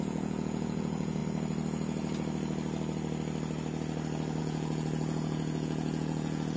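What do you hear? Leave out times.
A boat engine running steadily.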